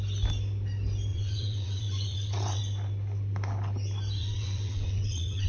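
A steady low hum with faint birds chirping in the background. A couple of soft rustles come about midway as a sheet of peeled acrylic paint skin is handled.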